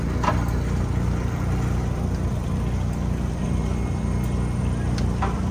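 Boat engine idling steadily with an even low hum.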